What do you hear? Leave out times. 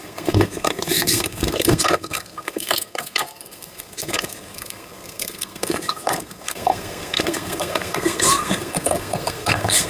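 Irregular clicks, knocks and light clatter of test gear being handled and set down on a wooden table: a wooden board, metal clamps and a bathroom scale.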